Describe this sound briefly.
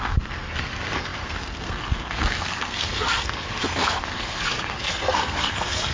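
Shallow rainwater flooding a road.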